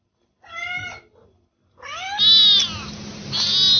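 Cats meowing: one short meow about half a second in, then a tabby kitten giving two loud, high-pitched meows over a steady low hum and background noise.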